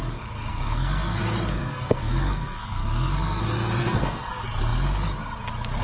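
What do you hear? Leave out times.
Mitsubishi Pajero Sport's diesel engine working under load on an off-road track, revving up and falling back again and again, with scattered knocks and clicks.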